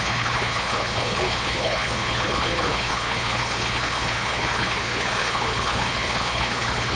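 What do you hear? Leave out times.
Fire apparatus diesel engine running steadily under load, driving the pump that feeds the flowing hose lines, with a constant low hum.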